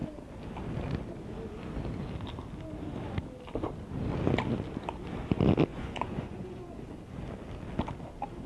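Close mouth sounds of a person eating by hand: irregular chewing and smacking on a mouthful of rice and boiled quail eggs, with small clicks and rustles of fingers working food on a plate.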